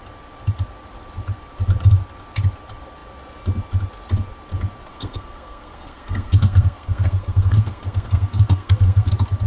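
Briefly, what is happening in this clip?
Typing on a computer keyboard in irregular bursts.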